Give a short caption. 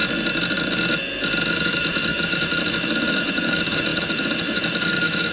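Early-2000s 3.5-inch IDE hard drive spinning and working while Windows 2000 loads from it. A steady high whine and hiss from the spindle, changing briefly now and then as the heads seek.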